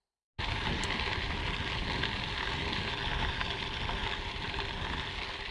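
Wind buffeting the microphone while cycling, with bicycle tyres rolling over gravel, cutting in suddenly about half a second in.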